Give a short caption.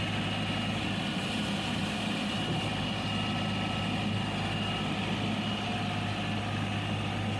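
New Holland LS180 skid steer's diesel engine running steadily under work.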